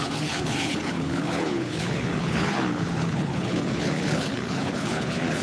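Motocross dirt bikes racing past, several engines revving up and down as the riders work the throttle through the track.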